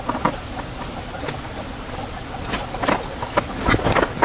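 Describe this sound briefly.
Irregular sharp clicks and taps from a circuit board and soldering tools being handled on a workbench during hand soldering.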